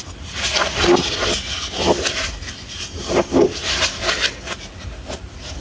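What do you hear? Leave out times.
Paper pages of a large bound album being turned by hand: faint rustling swishes, each with a soft tap or two as the page lands.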